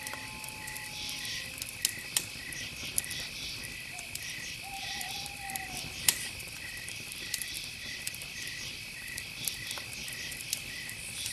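Steady high chirping of insects, with a second chirp pulsing about twice a second throughout, and scattered sharp clicks.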